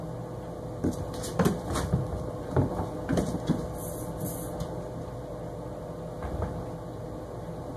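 Kittens scampering and pouncing on a hard floor and bath mat: a cluster of light thumps, knocks and scuffles from about a second in, a few more softer ones near the end, over a steady low hum.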